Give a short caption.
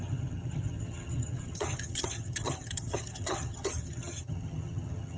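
Hand mixing seasoned raw meat pieces in a plastic bowl.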